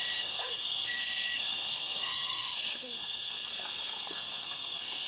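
A loud, high-pitched insect chorus buzzing in dense forest, with a short steady whistle-like tone repeating about once a second. About halfway through, the loudest part of the buzzing cuts off. Faint splashing of water as clothes are washed in a plastic basin lies underneath.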